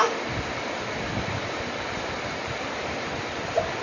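Baby crying: a short wail ends just after the start, then a pause of about three and a half seconds with only a steady hiss, and a faint brief whimper near the end.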